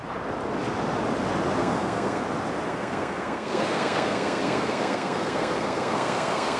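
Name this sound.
surf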